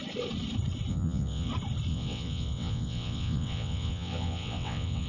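Wind buffeting the microphone and road noise from riding along the road: an uneven low rumble, with a thin steady high-pitched whine over it.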